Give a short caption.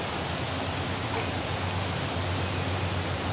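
Steady, even rushing noise of the forest outdoors, unchanging throughout, with no distinct events.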